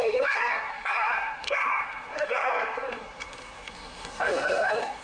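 Dog barking in a run of drawn-out, pitch-bending yelps: about five in the first three seconds, then one more near the end.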